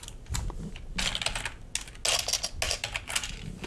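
Computer keyboard typing: a quick, irregular run of keystrokes as a short word is typed in.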